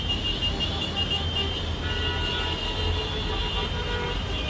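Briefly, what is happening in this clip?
Traffic of a motorcycle and car convoy: engines running under repeated horn beeps.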